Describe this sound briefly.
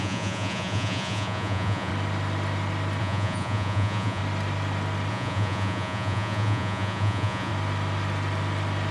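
GM Detroit Diesel 4-71, a supercharged four-cylinder two-stroke diesel, running steadily as it drives a Frick sawmill's circular saw.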